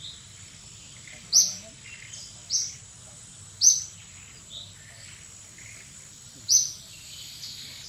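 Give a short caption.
A bird chirping over and over.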